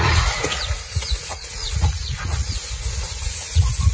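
Whole dorado (mahi-mahi) hissing and sizzling as it is laid on a hot grill grate over a strong fire, a steady hiss that comes in sharply at the start, with low rumbles underneath.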